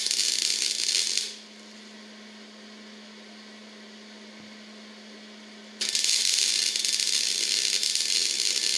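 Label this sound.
welder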